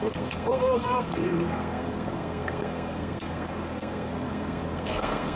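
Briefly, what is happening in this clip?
Hand tools working on a truck engine while the spark plug wires and exhaust manifold are taken off: ratchet clicking and scattered metal clicks.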